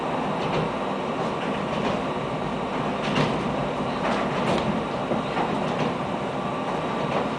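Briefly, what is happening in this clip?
Steady running noise of the 630M diesel railbus heard from inside the passenger cabin, with a few scattered short clicks and knocks.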